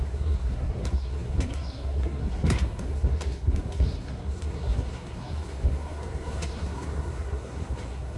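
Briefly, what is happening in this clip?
Open-carriage tourist road train rolling along cobbled streets: a steady low rumble from the carriages.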